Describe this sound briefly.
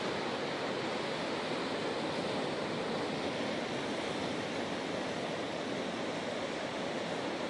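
Sea surf washing steadily toward the shore.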